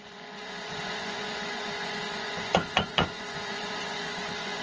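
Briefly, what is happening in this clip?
LG direct-drive washing-machine rotor spinning freely by hand on a newly fitted shielded ball bearing, a steady whirring with a faint steady whine. The bearing sits slightly off-square, giving a tiny wobble.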